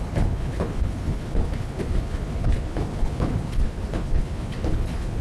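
Light, irregularly spaced clicks, roughly two a second, from a clear plastic letter board being held and moved by hand.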